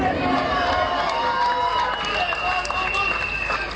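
Rally crowd cheering and calling out in response to a speech, many voices at once, with a long high whistle tone through the second half.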